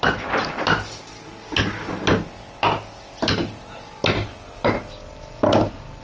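Hammer knocking wooden blocks wedged under a log: about nine sharp knocks at uneven intervals over about five and a half seconds.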